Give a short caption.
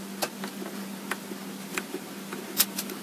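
Kitchen knife cutting boiled, peeled potatoes into wedges on a plastic cutting board: faint, irregular clicks as the blade goes through and taps the board. A faint steady hum sits under it.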